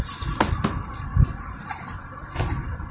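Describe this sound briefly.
Scissors cutting through packing tape on a cardboard shipping box, with the box handled and turned and its flaps pulled open: an irregular string of snips, clicks, scrapes and thumps.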